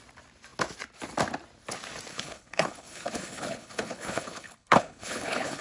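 Thin plastic trash bag rustling and crinkling as hands dig through it and shift boxes, with irregular sharp crackles, the loudest about four and a half seconds in.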